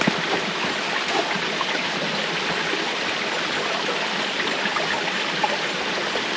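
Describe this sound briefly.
Small stream of water running steadily with an even rushing sound.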